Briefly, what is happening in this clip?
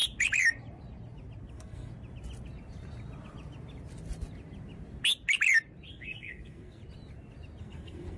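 Red-whiskered bulbul singing.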